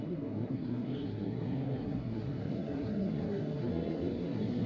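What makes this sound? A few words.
vehicle engine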